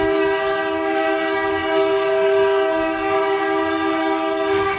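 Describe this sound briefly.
Hockey goal horn, the Amarillo Wranglers' horn, blowing one long continuous blast: a loud, steady chord of several held tones.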